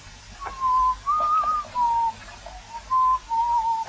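A man whistling a short, unhurried tune through pursed lips, about six clear notes wavering slightly in pitch, one of them noticeably higher than the rest.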